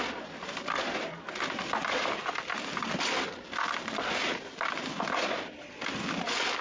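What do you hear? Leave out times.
Hands crumbling, squeezing and scooping dry, powdery red dirt in a plastic tub: irregular soft crunches and gritty rustles as the clumps break apart and the loose dirt falls through the fingers.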